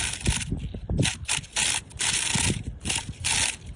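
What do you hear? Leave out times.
Scratchy rubbing noise in quick, irregular bursts.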